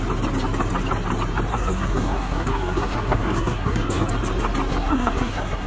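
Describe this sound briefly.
Small crawler bulldozer's diesel engine running steadily under load as it pushes loose soil with its blade.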